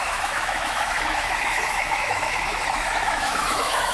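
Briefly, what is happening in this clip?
A small forest stream babbling, a steady rush of flowing water.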